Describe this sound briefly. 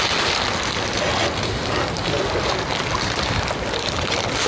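Black plastic bag and tape crinkling and rustling as a wrapped package is cut open with a knife and pulled apart by hand.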